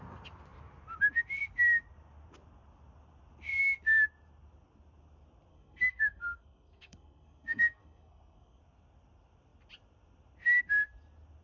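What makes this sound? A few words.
whistling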